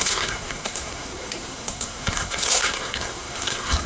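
A few scattered, faint computer keyboard and mouse clicks, the loudest about two and three-quarter seconds in.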